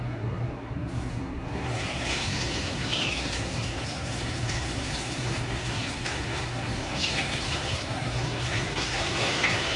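Water running steadily, starting about one and a half seconds in.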